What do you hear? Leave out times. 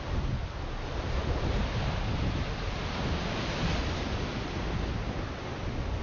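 Sea waves washing and breaking, with wind buffeting the microphone in a heavy low rumble.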